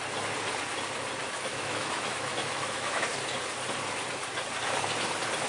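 An off-road 4x4 driving on a rough track: steady engine and road noise with a few light knocks.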